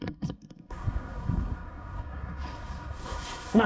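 A few sharp clicks, then footsteps swishing through tall dry grass with a low rumble of wind on the microphone.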